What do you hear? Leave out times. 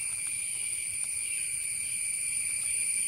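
Steady, high-pitched insect drone with a constant pitch, a chorus of crickets or similar insects. A few faint taps sound during it.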